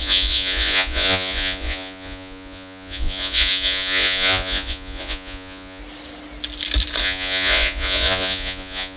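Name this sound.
card pack wrapper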